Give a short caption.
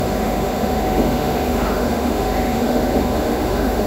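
Steady electrical hum made of several fixed tones, unchanging throughout.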